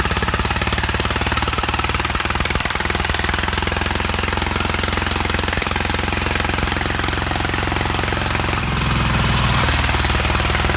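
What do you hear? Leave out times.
Single-cylinder diesel engine of a công nông two-axle farm tractor-truck running hard with a rapid pounding beat.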